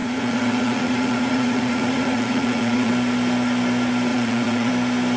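Ninja food processor spinning up, then running steadily at one pitch, with hot soapy water churning in its bowl: a rinse to clean out the bowl and blade.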